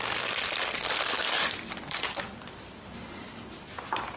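Clear plastic packaging bag crinkling as a camera neck strap is unwrapped from it, loudest for the first two seconds and then quieter handling, with one short click near the end.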